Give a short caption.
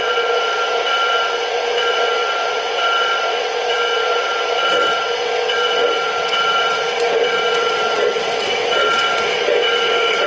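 O-gauge model freight train running along three-rail track.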